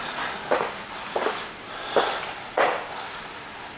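Footsteps on a hard floor: four steps a little over half a second apart, the last one the loudest.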